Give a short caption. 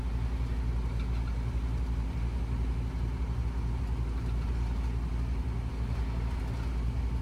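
Scania N230UB OmniCity bus's diesel engine running steadily.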